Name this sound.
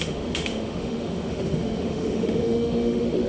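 needle scaler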